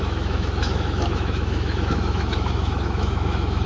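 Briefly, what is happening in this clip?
Compact tractor engine running steadily, pulling a plastic mulch film laying machine, a constant low hum with a few faint clicks.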